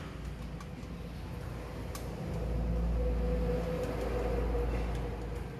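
Low engine rumble of a passing motor vehicle, swelling about two and a half seconds in and fading near the end, over a few light clicks of plastic tubing being handled.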